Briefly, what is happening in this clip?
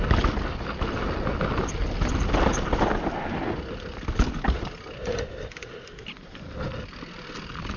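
Wind rushing over the microphone during a fast run down a trail, with irregular knocks and rattles from the ride.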